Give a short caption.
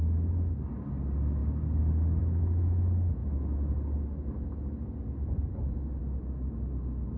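Porsche 991.2 911 GT3 RS's 4.0-litre flat-six heard from inside the cabin, running at low revs while the car moves off and cruises.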